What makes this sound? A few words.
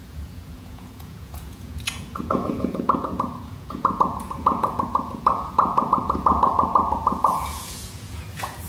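monkey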